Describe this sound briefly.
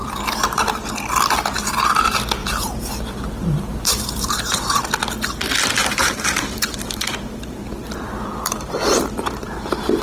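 Crushed ice being chewed: irregular sharp crunches and crackles as the ice breaks between the teeth.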